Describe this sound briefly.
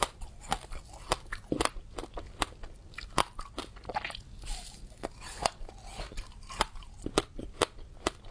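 Frozen passion-fruit ice, studded with pulp and seeds, being bitten and chewed close to a clip-on microphone: a dense run of sharp, icy crunches.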